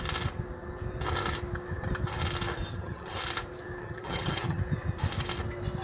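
Electric arc welding on a steel tube frame: short bursts of arc crackle, about one a second, over a steady hum.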